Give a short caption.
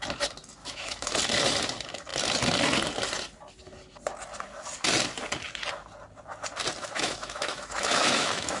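A pot of perlite being handled as a rubber-plant cutting is worked out of it: crinkling, rustling and scraping in irregular bursts.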